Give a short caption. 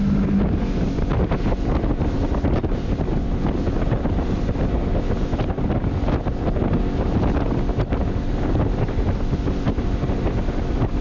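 Bass boat's outboard motor throttling up.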